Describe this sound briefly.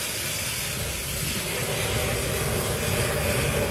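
Food deep-frying in a large wok of hot oil.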